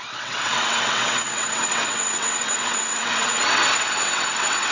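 DeWalt 20V cordless drill running a twist bit into a hardened steel clock mainspring, with a steady whine and a high ringing note from the bit on the metal. It spins up over the first half second, runs steadily, then cuts off suddenly. The bit is dull and struggling to cut the hard spring steel.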